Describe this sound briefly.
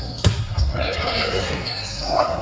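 Volleyball rally in a gym: the ball is struck several times, each a sudden sharp hit, with players shouting and calling between the hits, all echoing in the large hall.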